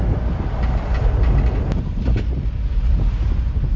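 Inside a moving car's cabin with the windows open: steady low engine and road rumble with wind noise, and a single sharp click about one and a half seconds in.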